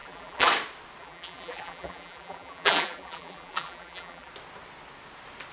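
Metal latches of a trumpet case snapping open, two loud snaps a little over two seconds apart, followed by a few lighter clicks and knocks as the lid is opened.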